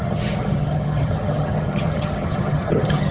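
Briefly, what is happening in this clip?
Scattered knocks and bumps of someone moving about a kitchen.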